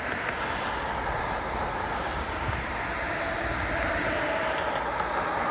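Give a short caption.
Empty autorack freight cars rolling past, steel wheels rumbling and clattering on the rails with some wheel squeal.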